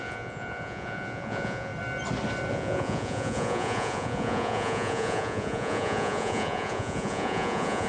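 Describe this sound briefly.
Japanese railway crossing bell ringing in a steady, evenly pulsed kan-kan.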